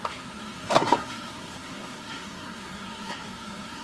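A short cluster of light clicks about a second in, from small metal hand tools (side cutters and tweezers) handled over a wooden workbench, with a few fainter ticks later. Underneath is a faint steady hum.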